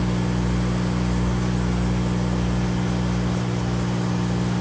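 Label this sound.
machinery hum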